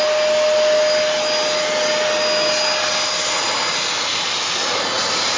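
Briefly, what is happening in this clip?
Vacuum cleaner running steadily with a constant whine, its hose nozzle drawn along model railway track sucking up loose ballast.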